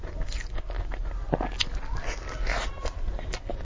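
Close-miked chewing and crunching of a crisp-shelled baked cheese tart, with a run of sharp crackles that is busiest about one and a half to two and a half seconds in.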